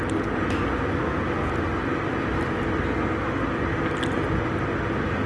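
Steady background hum of a metro station concourse, with a few faint ticks.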